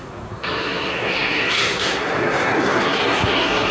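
White noise played from a smartphone's speaker, starting suddenly about half a second in and growing slightly louder.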